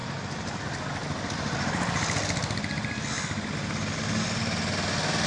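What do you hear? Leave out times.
Road traffic: motorcycle and auto-rickshaw engines running as they pass, with a steady low engine rumble.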